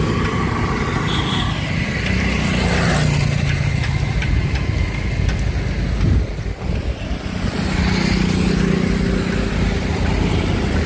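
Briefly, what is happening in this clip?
Road traffic heard from a moving vehicle on a city street: a steady engine and tyre rumble, with cars and scooters passing by now and then.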